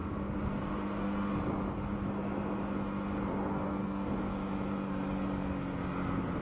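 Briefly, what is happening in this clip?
Motorcycle engine heard from the rider's seat while riding in traffic.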